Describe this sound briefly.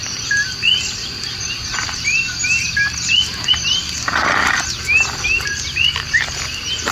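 Many birds chirping in a morning chorus.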